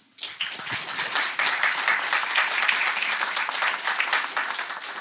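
Audience applauding: many hands clapping, starting about half a second in and fading away near the end.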